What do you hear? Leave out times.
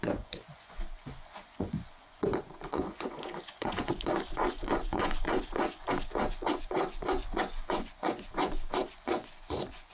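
A hand screwdriver driving small round-head screws into the painted metal housing of a restored ship's light: scattered clicks and scrapes of tool and screws on metal.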